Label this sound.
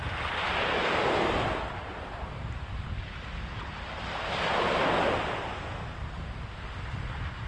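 ocean waves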